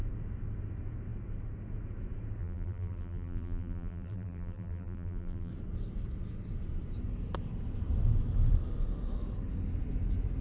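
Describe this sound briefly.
Road noise inside a moving car: the steady low rumble of tyres and engine at cruising speed, briefly louder late on.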